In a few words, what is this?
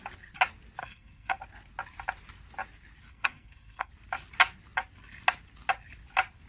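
water buffalo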